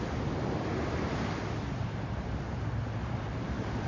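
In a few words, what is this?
waves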